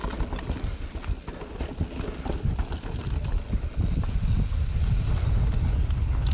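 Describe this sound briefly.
Wind rushing over the camera's microphone as a mountain bike descends at speed, with the tyres, chain and frame rattling and knocking over a rough dirt trail in a steady stream of small clicks.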